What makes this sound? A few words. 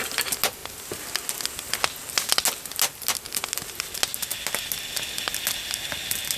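pouring water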